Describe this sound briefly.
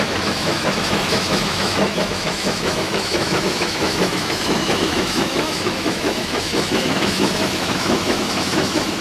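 Small steam locomotive running by with its train of open passenger cars: a steady rush of steam and rolling wheel noise.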